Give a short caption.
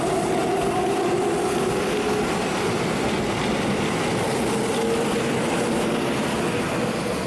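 Keihan 7200-series electric train accelerating away over the rails: the inverter-driven motors whine in slowly rising tones over wheel and rail noise.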